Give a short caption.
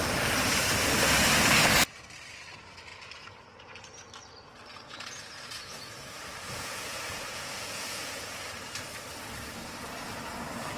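Cars driving through a shallow flooded ford, their tyres throwing up water spray.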